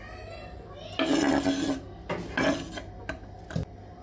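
Wooden chopping board scraping and knocking against a glazed bowl as grated potato is pushed off it into the bowl: two rasping scrapes, each under a second, then two light knocks near the end.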